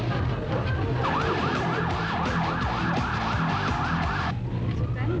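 Police car siren heard from inside a moving car. A slow wail switches to a fast yelp of about four sweeps a second for around three seconds, then goes back to a rising wail, over the car's engine hum.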